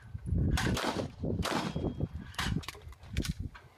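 Pistol fired several times at a steady pace, about one shot a second, with the last two in quick succession, each shot ringing on briefly after it.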